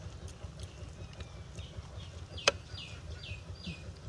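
A single sharp click a little after halfway, followed at once by a quick run of about five short falling bird chirps, over a low steady rumble.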